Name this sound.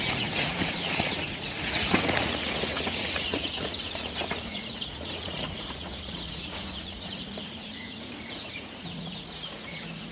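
chicks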